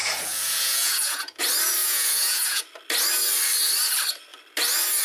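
Handheld circular saw cutting into a timber beam, making a row of kerfs to clear waste from a tenon. The cutting comes in four runs of about a second and a half each, with short near-silent breaks between them.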